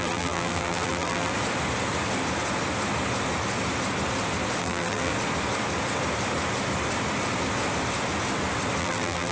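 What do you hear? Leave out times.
Double wire (Wire-O) forming machine running at high speed, a loud, steady mechanical clatter as it forms twin-ring binding wire at roughly 1,100 loops a minute.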